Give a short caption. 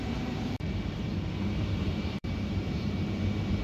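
Tractor engine running steadily, heard from inside the cab.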